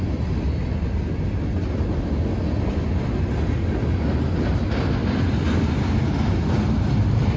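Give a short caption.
Freight train cars of boxcars, tank cars and covered hoppers rolling past: a steady noise of steel wheels on rail, with a few knocks as the cars go by.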